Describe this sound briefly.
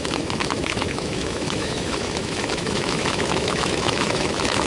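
Pot of water near the boil on a small gas canister camping stove.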